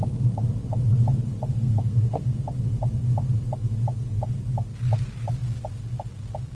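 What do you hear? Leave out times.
Car's turn-signal indicator ticking evenly, set for a right turn.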